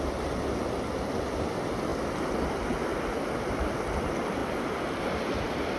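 Steady rushing of a mountain stream flowing past.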